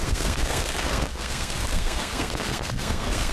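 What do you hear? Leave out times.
ASMR ear-massage sounds made right on the microphone: fast scratching and rustling that gives a dense, even crackle with scattered sharp clicks.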